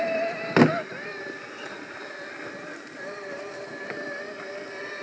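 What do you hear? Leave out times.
Axial SCX6 1/6-scale RC rock crawler's electric motor and geared drivetrain whining as it crawls over rock.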